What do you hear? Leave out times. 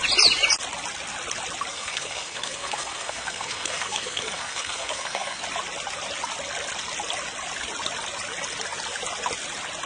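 Running water of a stream, a steady rush.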